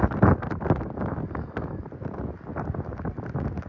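Strong typhoon wind buffeting the microphone in loud, uneven gusts, with a rough rumble and crackle.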